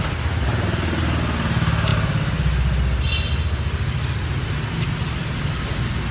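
Street traffic: a motor vehicle's engine passing close by. Its pitch climbs early on, it is loudest about two and a half seconds in, and then it fades back into the steady traffic rumble.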